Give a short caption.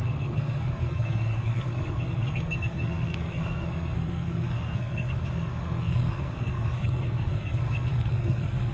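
A steady low rumble with a faint constant hum in it, unbroken throughout.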